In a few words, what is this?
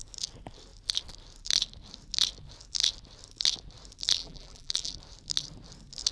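microphone scratching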